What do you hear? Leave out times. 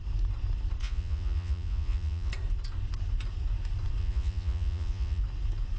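Campfire of split logs burning.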